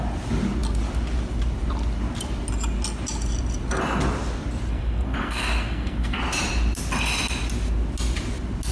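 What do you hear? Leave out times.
Metal tweezers clicking and scraping against the metal looper parts inside a Juki MO-6700DA serger while fishing for a threading wire. Light scattered clicks.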